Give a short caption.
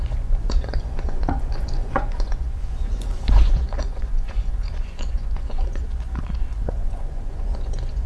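Close-miked chewing of stuffed vine leaves (dolma): soft wet smacks and small clicks from the mouth.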